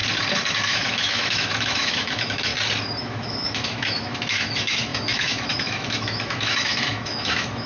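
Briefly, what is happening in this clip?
Toy marble run in motion: glass marbles clacking and rattling through plastic tracks, tubes and drops in a constant irregular patter of clicks, over the steady hum of its lift motor.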